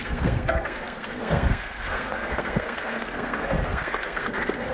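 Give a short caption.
Mountain bike riding fast down a dry dirt and gravel trail: knobby tyres rolling and crunching over the ground, with frequent sharp clacks and rattles as the bike hits stones.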